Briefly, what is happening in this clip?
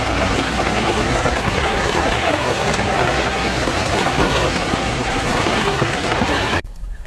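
Steady, even hiss like rain falling.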